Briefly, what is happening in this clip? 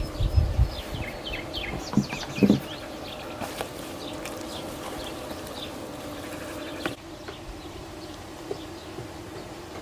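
Rural outdoor ambience: birds chirping and insects buzzing, with scattered sharp clicks and knocks of pots and utensils being handled.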